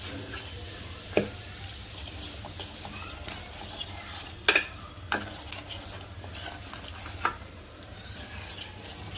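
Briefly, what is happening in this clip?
A spoon stirring wet gram-flour (besan) pakora batter in a stainless steel pot: a steady soft wet scraping, broken by several sharp clinks of the spoon against the pot's side.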